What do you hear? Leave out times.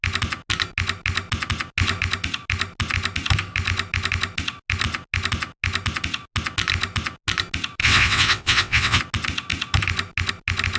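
Computer keyboard typing: a fast, unbroken run of key clicks as code is typed.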